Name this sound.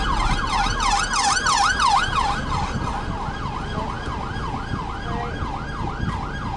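siren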